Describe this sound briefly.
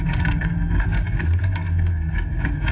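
A Peugeot 205 GTi race car's four-cylinder engine heard loud from inside the stripped cabin.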